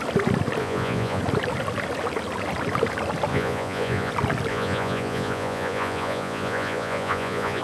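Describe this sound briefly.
Water running and splashing steadily over a small waterfall.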